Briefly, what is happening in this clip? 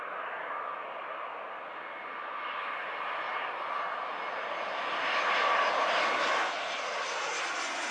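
Airbus A319 jet airliner on final approach.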